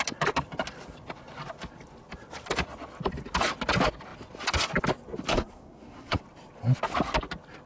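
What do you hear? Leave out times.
Metal rotisserie spit and its prongs clinking, rattling and knocking against a stainless-steel roasting pan as a trussed whole duck on the spit is handled, in irregular clusters of sharp clicks with quiet gaps between. A faint steady hum runs underneath.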